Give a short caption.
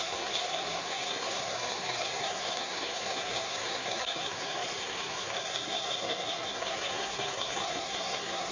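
Paint spray gun and its air supply running steadily: a constant motor hum with a high, slightly wavering whine.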